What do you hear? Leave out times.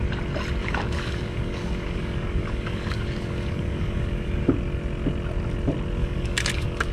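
Wind rumbling over the microphone and water lapping against a small fishing boat's hull, under a faint steady hum.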